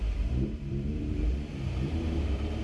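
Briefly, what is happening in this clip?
VW Fun Cup race car's engine heard from inside the cockpit.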